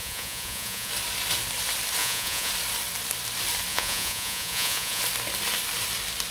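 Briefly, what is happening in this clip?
Chopped spinach and carrots sizzling gently in oil in an enamelled pot.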